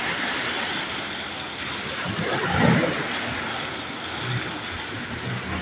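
Small sea waves washing in and draining back over a pebble beach, with a steady fizzing wash of water through the stones and one wave swelling about halfway through.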